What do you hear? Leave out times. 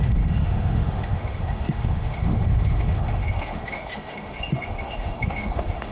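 Small collar bells on running hunting dogs, tinkling continuously.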